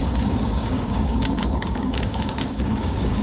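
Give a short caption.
Car driving on a wet road, heard from inside the cabin.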